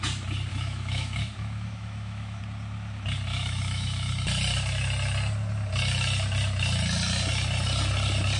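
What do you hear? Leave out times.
Swaraj 843 XM tractor's three-cylinder diesel engine running steadily under load while pulling a disc harrow through soil.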